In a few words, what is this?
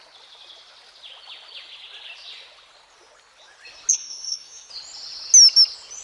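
kingfisher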